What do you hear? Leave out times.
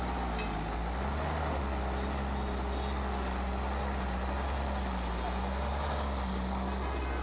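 Engine of a tow truck running close by.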